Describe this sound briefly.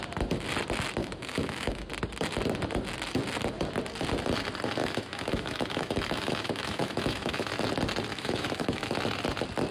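Fireworks going off without pause: many overlapping bangs, pops and crackles from aerial shells and firecrackers bursting at once.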